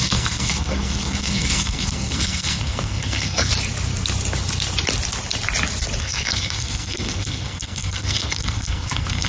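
Kittens licking a squeeze-tube lickable cat treat, faint scattered wet clicks.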